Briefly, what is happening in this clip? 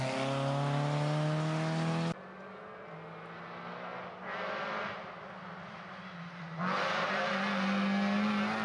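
Rally car engine at full throttle accelerating out of a corner.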